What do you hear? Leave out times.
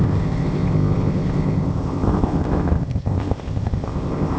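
Mountain bike riding fast down dirt singletrack.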